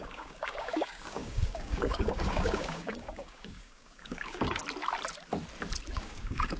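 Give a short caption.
Kayak paddle blades dipping and pulling through lake water, with irregular splashing and dripping as the paddle switches sides.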